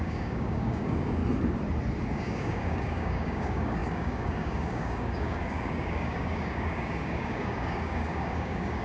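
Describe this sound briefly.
Hitachi CQ311 rapid-transit rail car running through a tunnel, heard from inside.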